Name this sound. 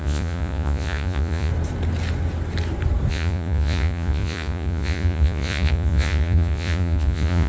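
footsteps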